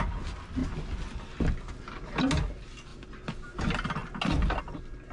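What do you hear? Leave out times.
Knocks and clunks of equipment being handled in a fire engine's rear crew cab, as the oxygen bottle is brought out.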